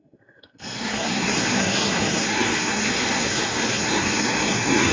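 Steady buzzing hiss at the front tyre valve of a Yamaha motorcycle while its air pressure is being adjusted. It starts about a second in, after near silence.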